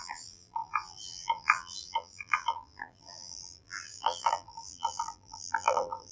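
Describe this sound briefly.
A whiteboard duster being wiped across a whiteboard, scrubbing in many short, irregular strokes that erase marker writing.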